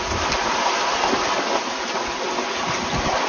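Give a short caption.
Sea water rushing and splashing along the hull of a sailing yacht under way, a steady noisy wash.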